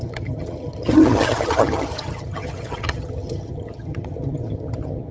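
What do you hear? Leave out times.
Small fishing boat on a river.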